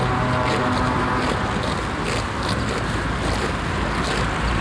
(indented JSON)
{
  "title": "Heinerscheid, Luxemburg - Kalborn, cow herd at main street",
  "date": "2012-08-06 12:10:00",
  "description": "An einem windigen Sommertag, an einer Kuhwiese auf der einen größere Herde weidet. Der Klang der Kuhmünder die Gras fressen und vorbeifahrende Autos an der Hauptstraße. Im Hintergrund Maschinengeräusche aus dem Ort.\nAt a windy summer day near a meadow with a bigger cow herd. The sounds of the cows eating grass and passing by cars. In the distance machine sounds coming from the village.",
  "latitude": "50.10",
  "longitude": "6.11",
  "altitude": "463",
  "timezone": "Europe/Luxembourg"
}